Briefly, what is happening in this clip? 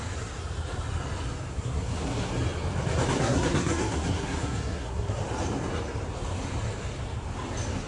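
Train rolling past.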